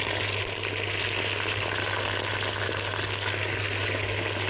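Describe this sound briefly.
Raw chicken pieces frying in very hot ghee and oil in a pot: a steady sizzle full of fine crackling as the pieces are laid in to brown.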